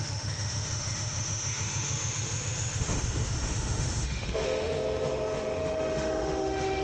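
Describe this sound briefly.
Diesel locomotive air horns over engine rumble.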